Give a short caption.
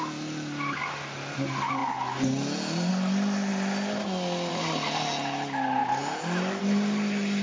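Competition hatchback's engine revving hard on a sprint course. The engine note climbs and drops several times as the car accelerates and lifts through the tyre chicanes, with tyre squeal.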